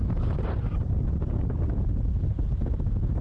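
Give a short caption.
Wind buffeting the microphone held out of a moving car's window: a loud, steady low rumble over the car's engine and tyre noise on a gravel road.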